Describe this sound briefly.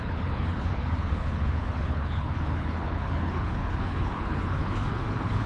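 City road traffic: a steady rumble of cars passing, engines and tyres on the road.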